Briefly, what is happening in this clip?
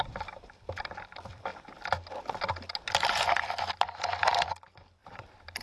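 Footsteps crunching through dry leaves and brush on a forest floor, with twigs and branches scraping past.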